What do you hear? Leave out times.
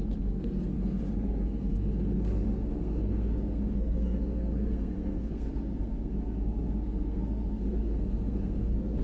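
A vehicle on the move: steady engine and road rumble.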